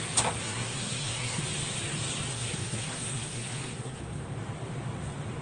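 Steady kitchen noise: a low hum with a hissing rush over it that stops suddenly about three and a half seconds in, and a single sharp click under half a second in.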